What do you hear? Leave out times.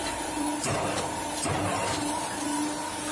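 QT4-18 hydraulic block machine idling with its hydraulic pump running: a steady machine hum.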